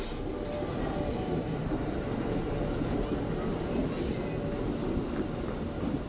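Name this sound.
train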